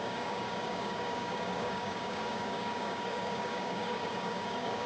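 A machine running steadily: an even whir with a constant high whine that does not change.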